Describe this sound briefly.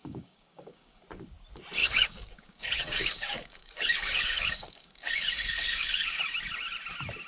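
Fabric of a shirt sleeve brushing and rubbing right against the action camera's microphone.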